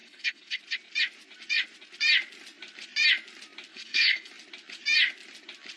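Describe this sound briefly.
Domestic cats squabbling in a fight.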